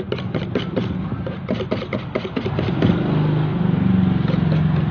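Wire whisk beating a thick cream cheese and cream mixture in a stainless steel bowl, clicking against the bowl about six times a second. From about three seconds in, a steady engine hum joins and is louder than the whisking.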